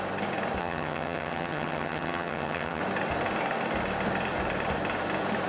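Wood lathe running steadily with a large wooden blank spinning on it, no tool cutting.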